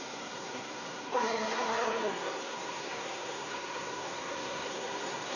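Steady assembly-line machinery noise from industrial robots handling a car body shell. About a second in there is a brief buzzing tone lasting under a second.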